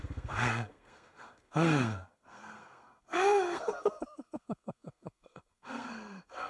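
AJP PR7's single-cylinder engine running at low revs, then cutting out about half a second in. After it, a rider's laboured breathing: gasps and groans of effort, with a quick run of short panting breaths in the middle.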